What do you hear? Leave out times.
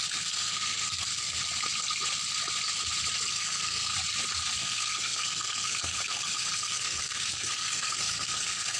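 Steady gush of pumped water pouring into a shallow tarpaulin-lined tank and splashing across the surface.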